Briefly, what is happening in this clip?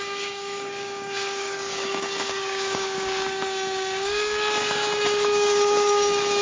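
A HobbyZone Icon RC model plane in flight: a steady whine from its electric motor and propeller.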